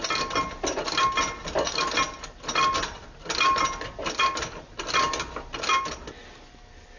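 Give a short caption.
Hand socket ratchet clicking in quick runs of strokes as a nut is tightened on the air helper spring's mounting bracket.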